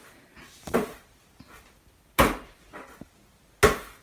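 A basketball thudding three times, about a second and a half apart, between quiet stretches in a small room.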